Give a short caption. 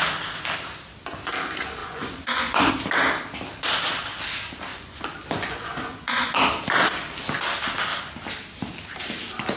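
A table tennis ball bouncing on the table and being struck with a paddle.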